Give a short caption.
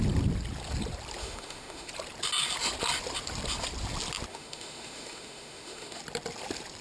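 Wind buffeting the microphone in low, uneven rumbling gusts.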